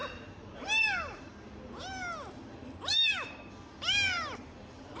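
Newborn kittens mewing. Six high, thin cries come about a second apart, each rising and then falling in pitch.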